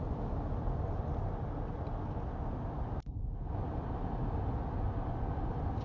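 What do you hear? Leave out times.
Steady low road and engine rumble inside the cab of a moving pickup truck.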